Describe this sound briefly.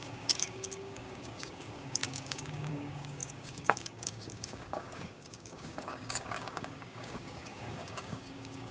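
Small clicks, taps and rattles of a guitar effects pedal being reassembled by hand: the circuit board, with its jacks and potentiometers, is pushed back into the small die-cast aluminium 1590B enclosure.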